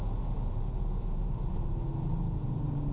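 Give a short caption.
Fiat Stilo Abarth's 2.4-litre five-cylinder engine pulling at fairly steady revs, heard from inside the car.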